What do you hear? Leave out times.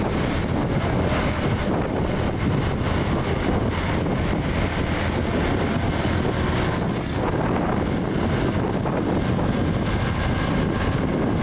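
Steady rush of wind buffeting the microphone over road and engine noise from a vehicle driving in traffic.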